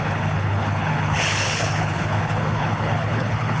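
Steady low drone of an armoured tracked vehicle's diesel engine running, with a brief hiss about one and a half seconds in.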